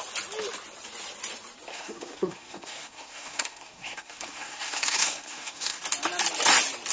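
Pigeons cooing a few times over the dry, crisp rustle of palm fronds being handled close by. The rustling grows louder and busier in the second half.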